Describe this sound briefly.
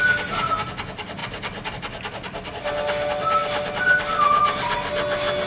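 Coloured pencil scratching on paper in rapid back-and-forth shading strokes.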